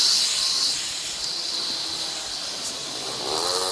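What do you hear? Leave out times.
Street sound and wind on a handlebar action camera's microphone during a bike ride, played back at triple speed: a steady high hiss that swells and fades.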